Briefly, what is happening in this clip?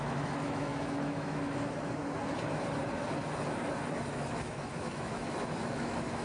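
Narrow-gauge train running, heard from on board: a steady rumble of the moving train.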